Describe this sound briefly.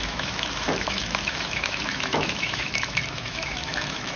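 Marinated, flour-coated chicken drumsticks deep-frying in hot oil in a kadai: a steady, dense sizzle and crackle of bubbling oil.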